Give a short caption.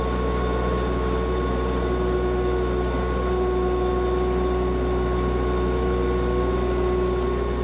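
Compact diesel tractor engine running steadily at constant throttle while pulling a box blade over gravel, with a steady hum over the engine note.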